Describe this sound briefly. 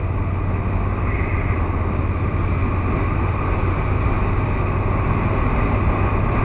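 Honda NC750X's parallel-twin engine running as the motorcycle pulls away and gathers speed, with a rushing road noise that builds steadily as it goes faster.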